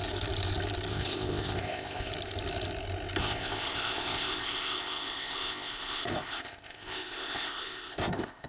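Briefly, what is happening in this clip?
A bicycle ridden along a rough path: steady rattling and clicking of the bike and camera mount over the ground, with tyre noise.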